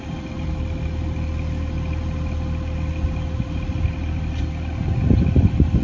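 Mini excavator's diesel engine running steadily at low revs, with a louder, uneven stretch about five seconds in.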